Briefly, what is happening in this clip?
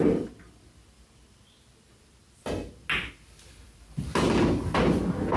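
Pool balls clacking and rumbling through a bar-box pool table's internal ball return, with repeated knocks over a continuous rolling rumble.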